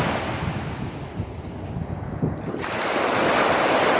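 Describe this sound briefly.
Small waves breaking and washing up the sand, the rush swelling and easing, with wind buffeting the phone's microphone.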